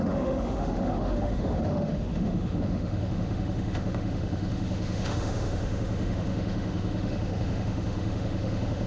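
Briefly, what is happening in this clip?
Motorcycle engines running on a dirt track.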